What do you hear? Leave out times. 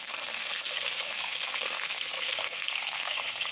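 Tamarind water poured through a straining hand into a clay pot of curry base, splashing and trickling.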